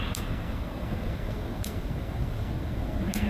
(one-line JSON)
{"title": "Beselich, Niedertiefenbach - electrical fence", "date": "2012-07-01 23:15:00", "description": "an electrical fence produces a sparkover in the moistly grass.\n(Sony PCM D50)", "latitude": "50.45", "longitude": "8.14", "altitude": "251", "timezone": "Europe/Berlin"}